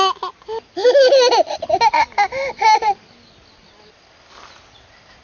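High-pitched voices of a woman and a small child chattering and laughing for about three seconds, then near silence.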